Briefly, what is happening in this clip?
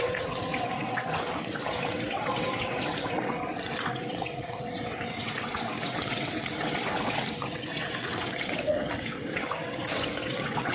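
Chicken curry bubbling faintly in an open pan on high heat as its gravy thickens, with light scrapes and taps of a spatula stirring it.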